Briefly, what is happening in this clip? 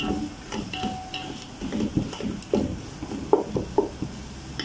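Wooden spatula stirring prawns, onions and spices in a metal pot, scraping and knocking against the pot over a steady sizzle of frying.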